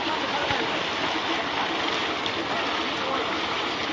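Tubewell water gushing steadily from a steel outlet pipe into a concrete bathing tank, the jet splashing into the pool.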